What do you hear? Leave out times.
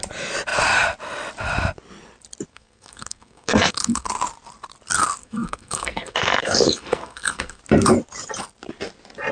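A person crunching and chewing a spicy crunchy snack close to a headset microphone, with irregular crunches and mouth clicks.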